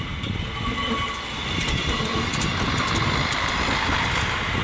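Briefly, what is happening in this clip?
Czech Railways class 814 Regionova two-car diesel railcar passing close by and pulling away.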